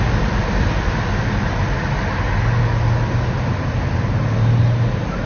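Jet engines of a Boeing 777-200ER airliner climbing overhead: a steady low rumble.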